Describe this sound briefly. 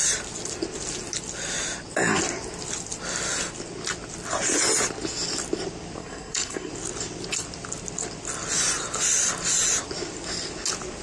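Close-up chewing and lip-smacking of a person eating rice and curry by hand, in short wet bursts with scattered clicks.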